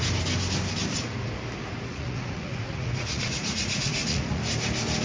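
Quick, rhythmic back-and-forth sanding strokes wearing down a thick textured coating by hand so the part will slide on. The strokes ease off for about two seconds near the middle, then pick up again.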